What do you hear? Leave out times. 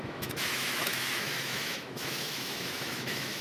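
Steady hissing noise with no clear clicks or rhythm, dipping briefly a few times.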